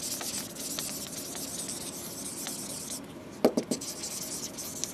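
Dry-erase marker rubbing across a whiteboard in writing strokes, with a quick run of three or four knocks about three and a half seconds in.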